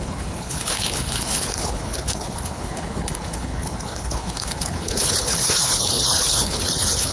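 Cooking over a small wood fire in a Bushbox XL twig stove: steady crackling with sharp pops and a sizzling hiss that grows louder about five seconds in.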